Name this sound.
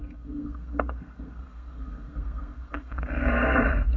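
boat bow wave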